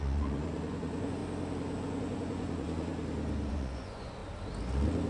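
Engine of a tube-chassis rock crawler running steadily at low revs as it crawls through a deep water crossing. It eases off about three and a half seconds in and picks up again near the end.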